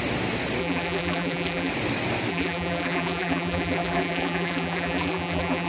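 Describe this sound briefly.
Steady rush of the Legvtakhevi stream's water running and falling over rocks, an even hiss with no breaks.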